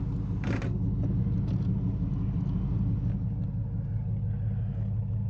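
Pickup truck engine idling steadily, with a brief sharp clatter about half a second in and a few lighter knocks as a glass-panelled door frame is handled.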